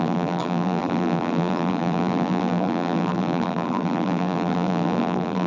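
Steady loud rumble of ship machinery, with a few faint clicks as a wrench tightens the mounting bolt of a swivel caster.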